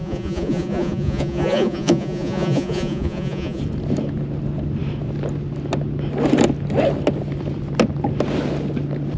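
Anchor rope and clip being handled on a plastic fishing kayak: scattered sharp clicks and knocks against the hull, the loudest about two seconds in and about six seconds in, over steady background noise.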